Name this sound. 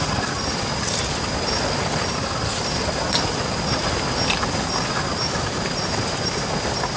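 insect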